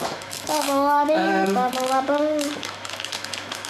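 A child singing a short wordless tune in held notes that step up and down in pitch for about two seconds, while a packet crinkles as it is handled.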